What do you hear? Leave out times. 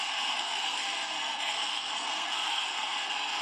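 Super Puma helicopter's twin turboshaft engines and rotor running steadily: a high turbine whine over a constant rush.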